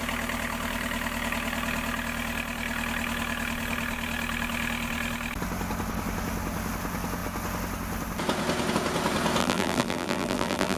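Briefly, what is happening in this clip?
A fishing boat's engine running steadily under way, with a constant hum; its note changes abruptly a few times.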